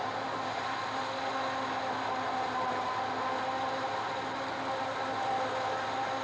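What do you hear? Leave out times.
Self-propelled forage harvester chopping standing maize, running steadily with a constant hum of several tones.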